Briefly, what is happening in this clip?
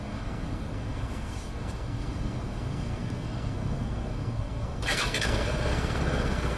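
Motorcycle engine idling with a steady low rumble.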